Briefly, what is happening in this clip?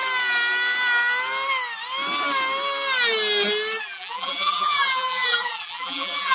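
Handheld electric planer running across end-grain stump wood.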